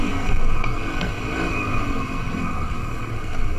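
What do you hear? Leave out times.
Dirt bike engine revving up and falling back several times while riding over rough ground.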